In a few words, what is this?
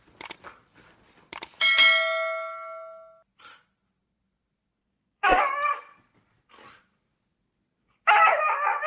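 dog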